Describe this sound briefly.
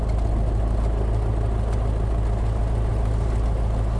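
Light single-engine propeller aircraft's piston engine idling on the ground, a steady low drone that holds an even speed.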